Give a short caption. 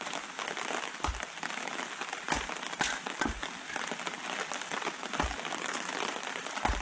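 Short-handled axe splitting wet sticks on a wooden stump: about fifteen sharp knocks at an uneven pace.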